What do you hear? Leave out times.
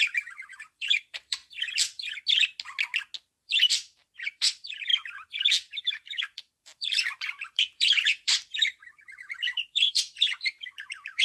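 Budgerigar warbling: a near-continuous chatter of squeaky chirps and sharp clicks, with only brief pauses.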